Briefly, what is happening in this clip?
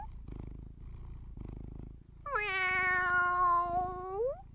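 Domestic cats purring and meowing.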